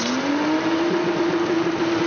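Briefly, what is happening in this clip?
BMW E30's engine held at steady high revs during a burnout, over the hiss of the spinning rear tyres.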